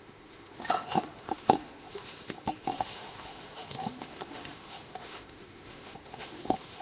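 Thick gram-flour paste being stirred in a bowl: scattered clinks and knocks against the bowl, starting about half a second in.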